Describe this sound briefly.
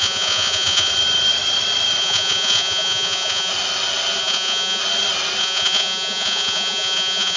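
Cordless drill running steadily under load as it turns a 1/2 inch tapered reamer through the steel of a truck frame, a constant whine with a high tone on top.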